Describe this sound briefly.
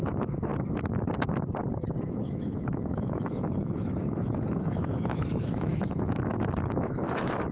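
Wind rushing over the microphone of a phone riding on a moving bicycle: a loud, steady, buffeting rumble that hardly changes all through.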